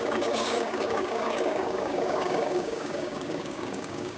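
Two Beyblade Burst spinning tops whirring and rattling as they spin on a plastic stadium floor, a steady grinding whir that eases off a little toward the end.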